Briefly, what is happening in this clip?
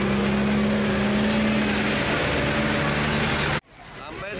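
Crowd voices and chatter in a street.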